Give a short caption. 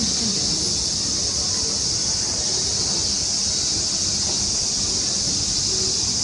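A steady chorus of insects shrilling.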